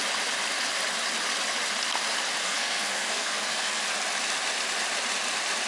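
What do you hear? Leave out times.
Small forest stream babbling over a low cascade of stones, a steady rush of water.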